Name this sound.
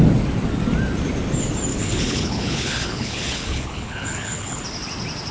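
microphone rumble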